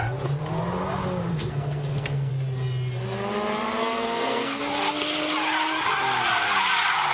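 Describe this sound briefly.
Drift cars, a Nissan Silvia S15 among them, with engines revving up and down hard through the slides and tyres screeching.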